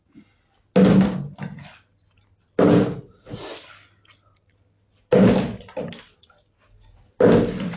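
A partly filled plastic water bottle being flipped and landing on a wooden tabletop four times, about two seconds apart, each landing a sharp thud that dies away quickly.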